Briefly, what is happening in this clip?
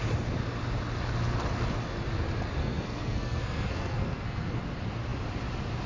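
Scooter engine running steadily under heavy wind buffeting on the microphone.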